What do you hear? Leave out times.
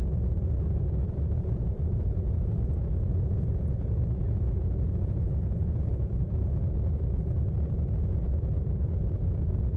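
Airliner's jet engines at takeoff thrust heard from inside the cabin during the takeoff roll and climb-out: a loud, steady low rumble that comes in suddenly and holds without letting up.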